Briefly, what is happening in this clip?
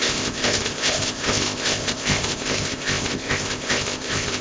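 Industrial sole-stitching machine running steadily, its needle stitching in a fast, even rhythm over a steady motor hum as a leather outsole is stitched to the welt of a shoe.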